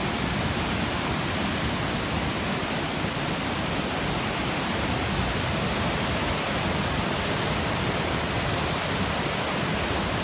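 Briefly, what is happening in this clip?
Floodwater of the River Greta in full spate thundering under a stone bridge: a dense, steady roar of rushing water.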